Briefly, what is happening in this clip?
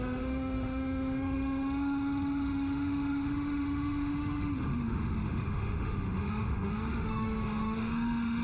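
K20 four-cylinder engine of a K-swapped Honda EG hatchback race car at full throttle, heard from inside the cockpit.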